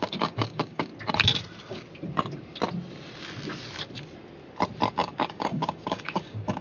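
Freshly caught grunter (javelin fish) flapping and knocking against the boat as it is handled and measured: a rapid, irregular run of sharp knocks and clicks.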